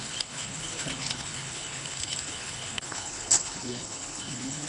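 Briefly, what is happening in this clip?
Insects chirping steadily: a continuous high-pitched buzz with a fast, evenly repeating chirp beneath it, and a few faint clicks and rustles.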